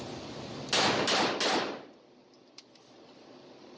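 Three rapid 9mm pistol shots from a Beretta 92A1, about 0.4 s apart about a second in, the first fired double action and the next two single action, echoing in a concrete indoor range lane.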